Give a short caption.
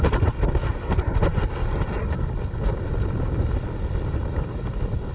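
Heavy wind buffeting the microphone of a pole-held camera while snowboarding fast through powder, with the hiss and scrape of the snowboard sliding on snow.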